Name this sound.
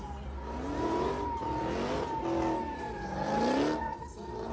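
car engine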